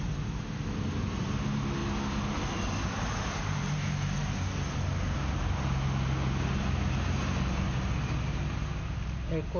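A running engine, its low hum shifting up and down in pitch every couple of seconds over a steady hiss.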